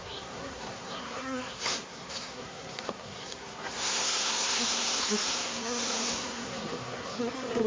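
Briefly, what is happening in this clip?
A swarm of honey bees buzzing steadily as they crawl and fly into the entrance of a new hive box.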